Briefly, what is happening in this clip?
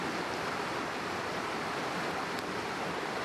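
Running water of a stream rushing steadily, loud and unbroken.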